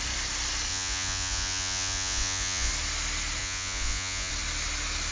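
Heavy engine running steadily at a constant speed, a low drone with an even hiss over it.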